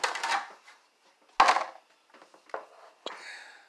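Handling noise from a chainsaw on a wooden bench. First a scraping slide as its plastic bar cover comes off, then one loud knock midway, followed by a few light clicks and a short rustle.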